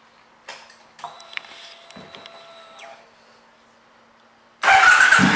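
A few faint clicks, then about five seconds in the 2014 Triumph America LT's 865 cc parallel-twin engine starts suddenly and loudly and settles into an even idle.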